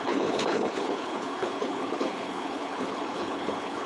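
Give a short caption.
A Skyrail rope-driven suspended transit car running along its elevated track, heard from the car.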